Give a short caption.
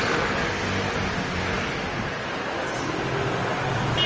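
City street traffic.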